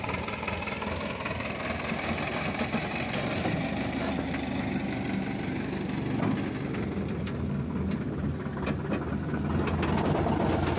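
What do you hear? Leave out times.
Sonalika DI 750 tractor's diesel engine running steadily under load as it pulls a heavily overloaded trolley.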